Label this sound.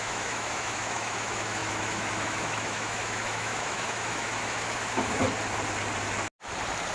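river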